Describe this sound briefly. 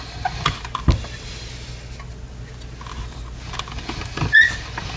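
Hand-cranked pasta roller and sheets of dough being handled: scattered clicks and knocks with soft rustling.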